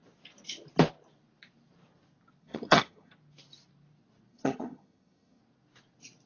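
Metal C-stand being handled and set up: a string of sharp clanks and knocks, the loudest about one and three seconds in, with lighter ticks and rattles between.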